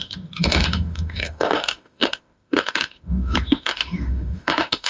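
Slate pencil being bitten and chewed close to the microphone: irregular sharp crunches in quick clusters with short gaps, with a quick run of about four near the end.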